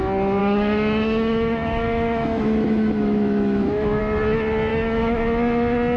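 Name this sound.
motorcycle engine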